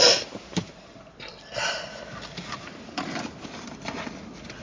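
Rummaging in a handbag: short rustles and a few light clicks and clinks of items being moved, twice rising into a brief louder rustle.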